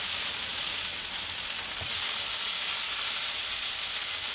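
Beef fried rice sizzling steadily in a hot wok.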